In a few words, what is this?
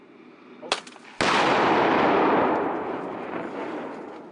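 explosion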